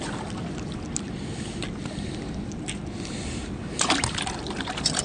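Steady rush of water pouring over a spillway, with a few scattered sharp clicks and taps, most of them near the end.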